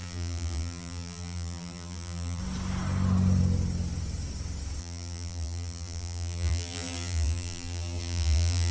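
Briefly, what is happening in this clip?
Exhaust note of a Honda S660's turbocharged three-cylinder engine through a Fujitsubo Authorize RM aftermarket muffler.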